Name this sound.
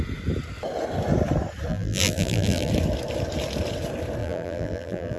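frying oil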